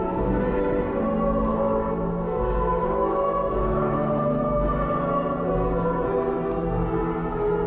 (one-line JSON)
{"title": "Sophienstraße, Berlin, Germany - wooden staircase", "date": "2013-05-25 12:00:00", "description": "walk down and out and up and down on the wooden staircase to the choir, accompanied with church bells and choir exercises", "latitude": "52.53", "longitude": "13.40", "altitude": "45", "timezone": "Europe/Berlin"}